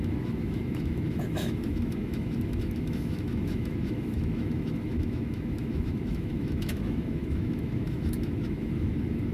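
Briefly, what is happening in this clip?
Cabin noise inside a Boeing 737-800 taxiing: a steady low rumble from the jet engines at taxi power and the rolling airframe.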